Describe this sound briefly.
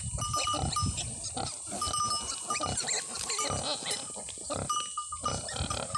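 A nursing sow and her suckling piglets grunting in short, irregular sounds.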